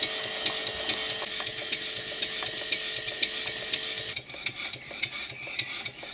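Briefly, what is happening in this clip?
Stuart "James Coombes" model table engine running on compressed air, its exhaust beating in a fast, even rhythm.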